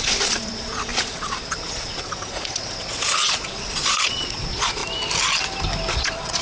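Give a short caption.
Biting and chewing a whole raw red onion: a run of irregular crunches.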